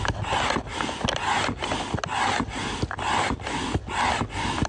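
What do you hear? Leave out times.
Upright hand pump inflating an inflatable kayak.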